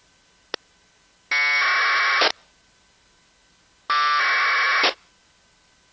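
Two APRS packet bursts received on 144.390 MHz narrowband FM through an RTL-SDR: each is about a second of harsh, buzzing 1200-baud AFSK data tones, the first about a second in and the second about three and a half seconds in. A short click comes just before the first.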